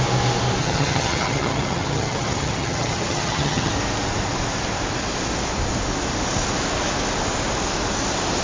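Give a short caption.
Road traffic on a city street.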